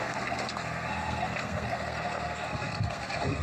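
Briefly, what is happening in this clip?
John Deere 5050D tractor's three-cylinder diesel engine running steadily under load while it drives a Mahindra Gyrovator rotary tiller, whose blades churn through dry soil.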